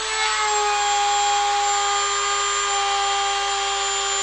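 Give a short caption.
Small CNC milling machine's high-speed spindle, fitted with a 0.8 mm cutter, running with a steady high whine.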